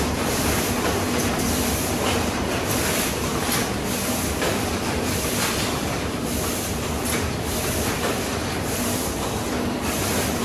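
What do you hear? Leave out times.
Cornetto ice cream cone filling and packing line running: a steady mechanical din from the conveyors and machinery, with irregular clattering clicks and a low hum that comes and goes.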